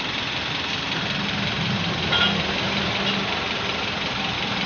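Honda CR-V engine idling steadily, run to bleed trapped air out of the newly filled cooling system through a funnel on the radiator neck.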